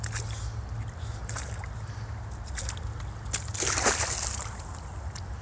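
Shallow creek water sloshing, with one louder splash about three and a half seconds in, over scattered clicks and a steady low rumble.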